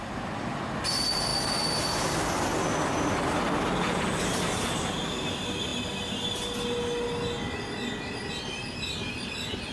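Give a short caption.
FS E.444 electric locomotive hauling a train of Intercity coaches past along the platform.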